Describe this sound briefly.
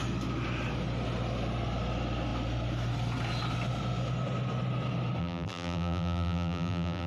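Excavator's diesel engine running steadily with a constant low hum, with a few sharp knocks through it.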